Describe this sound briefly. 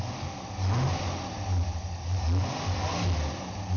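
Chevy S-10's 2.8-litre V6 with a Holley 390 cfm four-barrel carburetor and a Flowmaster 40 series muffler, idling and revved in about six quick throttle blips, each rising and falling back. The engine is still cold.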